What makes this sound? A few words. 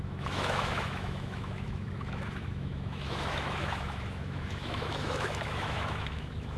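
lake waves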